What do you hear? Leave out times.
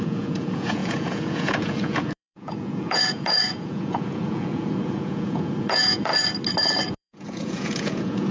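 Ceramic bowls and cutlery clinking against each other and the wooden table in two short clusters and a few later single clinks, with plastic bag crinkling in between, over a steady low background noise.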